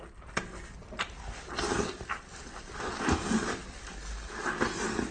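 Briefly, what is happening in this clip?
Close-up eating sounds: wet chewing and smacking of a saucy dish, with a few sharp clicks scattered through.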